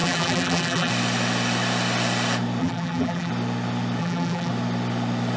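Hot air rework station blowing on the board as a faint steady hiss over a low electrical hum. The upper part of the hiss cuts off suddenly about two and a half seconds in, leaving a duller hiss and the hum.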